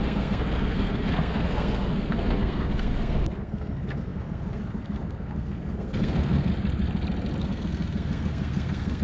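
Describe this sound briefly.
40 hp outboard motor running steadily at trolling speed, a low even hum.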